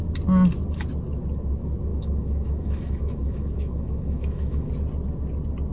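Chewing and mouth sounds from eating a shawarma wrap, faint clicks and smacks over a steady low rumble from the idling car. A brief voiced 'mm' comes about half a second in.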